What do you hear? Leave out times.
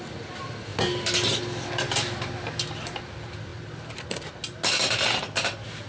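Steel kitchen utensils clattering and clinking as they are handled, in several bursts.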